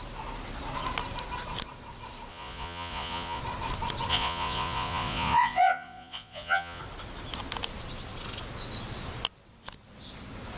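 German shepherd puppy barking: two short, high yaps in quick succession about five and a half seconds in, then one more about a second later.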